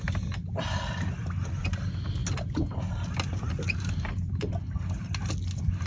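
Boat engine running with a steady low hum, with scattered small clicks and knocks over it.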